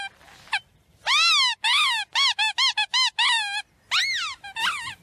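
A squeaky dog toy squeaking again and again as it is squeezed: high squeals that rise and fall in pitch, several longer ones with a quick run of about six short squeaks in the middle.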